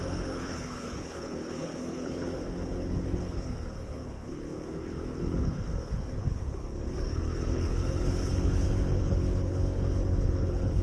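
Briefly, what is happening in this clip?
A motor vehicle engine running close by, its pitch rising and falling with a low rumble.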